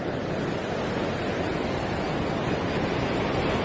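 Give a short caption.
Steady rushing of sea surf on the shore.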